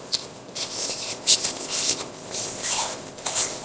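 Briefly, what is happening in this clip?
PE plastic cling film being handled and wrapped around a foam pad, rustling and crinkling in irregular bursts.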